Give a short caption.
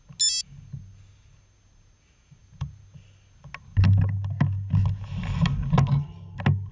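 Wind buffeting and road rumble on a bicycle-mounted camera while riding, with frequent knocks and rattles.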